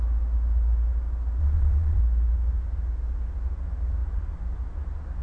inside of a cabin of a huge spider like construction crane - winds, rustling of leaves, cables, birds